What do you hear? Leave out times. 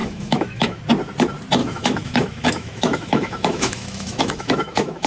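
Hammering.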